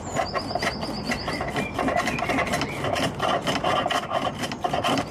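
Chisel cutting a spinning billet on a bungee-sprung treadle pole lathe: repeated bursts of scraping and shaving as the work turns back and forth with each treadle stroke, mixed with sharp clicks and knocks from the lathe.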